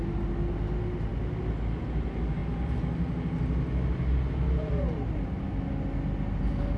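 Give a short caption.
Scania DC9 nine-litre five-cylinder diesel of a Scania K94UB bus, heard from the rear of the cabin as the bus pulls away.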